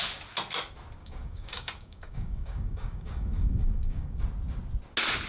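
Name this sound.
rifle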